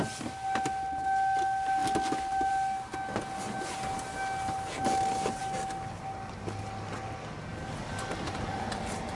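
A car's warning buzzer giving a steady tone as the driver's door is opened, clear for about six seconds and fainter after, with clunks and knocks from the door and the person climbing out.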